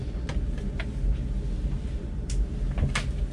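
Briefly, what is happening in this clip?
Wooden galley cupboard doors being opened, their plastic door catches clicking sharply several times, over a steady low rumble.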